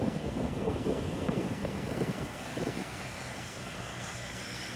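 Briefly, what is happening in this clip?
Paramotor engine and propeller running steadily with a low hum, mixed with the rush of surf and wind.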